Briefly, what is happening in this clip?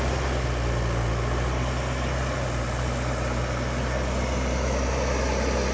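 JCB backhoe loader's diesel engine running under load as the machine pushes and levels soil and rock with its front bucket.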